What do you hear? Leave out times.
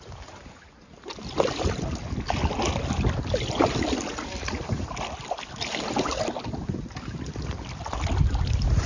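Packraft paddle strokes splashing in a flowing river, with wind buffeting the microphone.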